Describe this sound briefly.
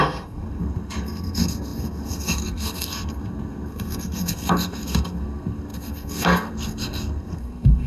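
Kitchen knife slicing a cucumber on a wooden cutting board: crisp cuts and sharp knocks of the blade on the board.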